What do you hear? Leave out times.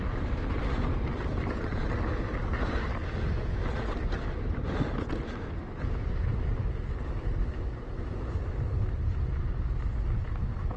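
Steady wind buffeting the microphone, with a heavy low rumble, during a fast downhill descent.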